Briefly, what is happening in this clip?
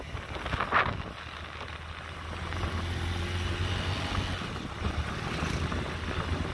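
Wind buffeting the microphone on a moving motorbike, over the low steady hum of its engine.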